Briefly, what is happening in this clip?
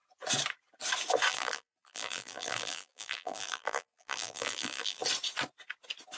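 Small metal-tool handling noises from hand soldering of surface-mount parts: bursts of light clicking and scraping as tweezers and the soldering iron tip work on a printed circuit board on a wooden tabletop.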